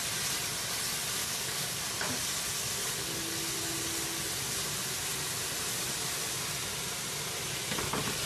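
Chopped summer vegetables frying in oil and balsamic vinegar in a skillet: a steady sizzle as they are stirred with a spatula, with a few light knocks, one near the middle and a couple near the end.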